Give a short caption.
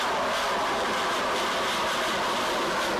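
F-35A fighter's single turbofan jet engine running loud and continuous as the jet makes a slow, nose-high pass overhead, the sound steady with slow shifts in pitch.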